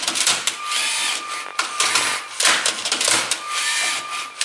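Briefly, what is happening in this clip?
LEGO SPIKE Prime Rubik's Cube solving robot at work: a rapid, irregular clatter of plastic clicks and knocks as its arm tips the cube and its turntable twists the layers.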